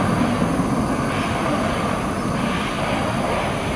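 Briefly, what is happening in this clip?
Antonov An-124's four turbofan engines running at power as the jet rolls away, a steady jet roar that slowly fades.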